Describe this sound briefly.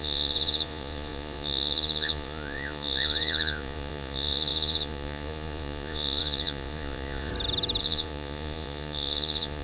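Night-time animal calls.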